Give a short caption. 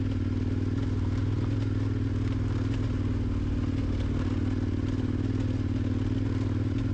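KTM 1290 Super Adventure R's V-twin engine pulling the bike up a dirt track.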